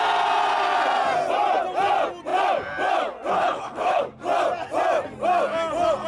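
Rap battle crowd reacting to a punchline: one long collective shout, then chanting together in a steady rhythm of about two to three shouts a second.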